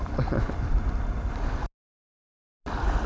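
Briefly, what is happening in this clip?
Wind rumbling on the microphone over small waves washing onto a pebble shore.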